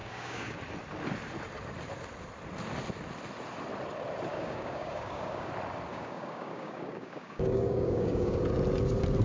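Wind rushing over the microphone with a Cummins diesel Ram 2500 pickup running through snow faintly beneath it. About seven seconds in it cuts abruptly to the much louder, steady drone of the truck's engine heard from inside the cab.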